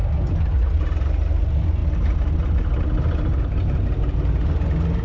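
UTB U445 DT 4x4 tractor's diesel engine running steadily and loudly while the tractor drives along, heard from inside its cab.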